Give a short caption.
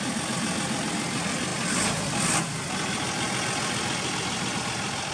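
John Deere 7220 tractor's six-cylinder diesel engine idling steadily, heard close to the engine bay.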